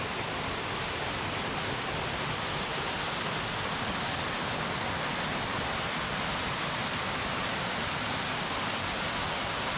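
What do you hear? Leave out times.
Small mountain-stream waterfalls pouring over rock: a steady rush of water.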